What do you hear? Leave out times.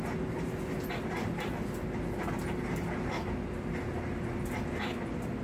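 Hino RK8 diesel coach under way: a steady engine and road rumble with frequent short clicks and rattles.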